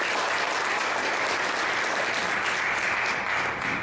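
Audience applauding, thinning into scattered claps and dying away near the end.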